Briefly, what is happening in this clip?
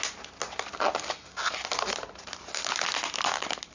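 Plastic snack wrappers crinkling as they are handled.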